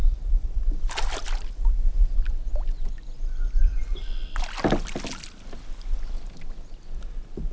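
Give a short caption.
A hooked bass splashing at the surface beside a kayak as it is played in and landed by hand.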